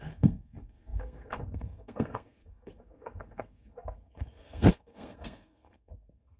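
Irregular knocks, clicks and rustling of hands working up under a bathroom sink cabinet, fitting a new faucet's connections, with one louder thump about four and a half seconds in.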